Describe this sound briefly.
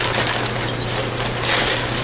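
Irregular rustling and crinkling of plastic deco mesh and ribbons as hands fasten a sign onto a wreath with a tie, over a steady low hum.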